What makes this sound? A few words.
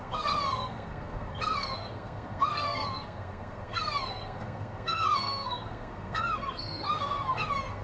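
gull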